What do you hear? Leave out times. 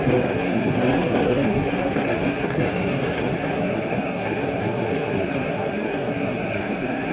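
R142 subway train running at speed: a steady rumble and hiss of steel wheels on rail.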